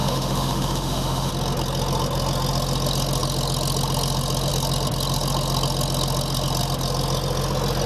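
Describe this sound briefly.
Vintage fire engine's Waukesha F817G gasoline engine idling steadily at a constant speed.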